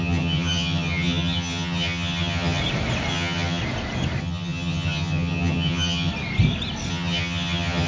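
Birds chirping over a low steady hum, with two short low thumps.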